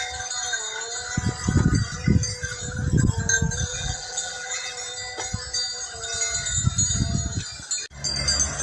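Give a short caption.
Livestock bells ringing steadily on a grazing flock of sheep and goats.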